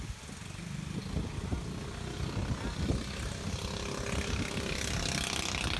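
Small motor engine of a racing outrigger boat running steadily, growing louder and brighter near the end, with wind buffeting the microphone.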